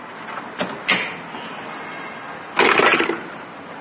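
Plastic decorative trim cover being pried off a roll bar: one sharp plastic snap about a second in, then a quick cluster of cracking clicks shortly before three seconds in as its clips let go.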